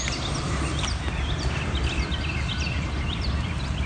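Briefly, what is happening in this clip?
Small birds chirping and calling repeatedly over a steady low rumble.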